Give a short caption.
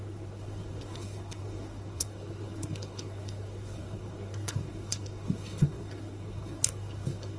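Gloved hands handling and wrapping electrical tape around a battery's plastic connector: scattered light clicks and rustles over a steady low hum.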